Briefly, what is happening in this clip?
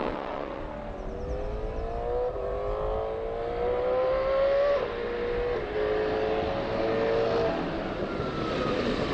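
Lotus Elise GT1's 5.7-litre Corvette V8 race engine at full throttle.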